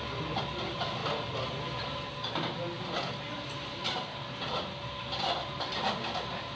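Busy kitchen at the stove: a steady roar from the cooking range and extractor hood, with frequent clinks and knocks of bowls and utensils being handled.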